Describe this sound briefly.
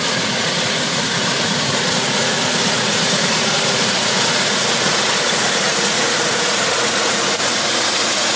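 Small air-cooled engine of a walk-behind rice reaper running steadily under load while its cutter bar mows through standing rice.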